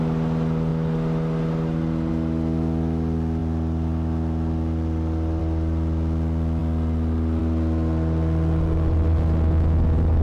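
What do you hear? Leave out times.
Cabin drone of a small twin-engine propeller plane in flight: engines and propellers making a steady, loud hum made of several even tones.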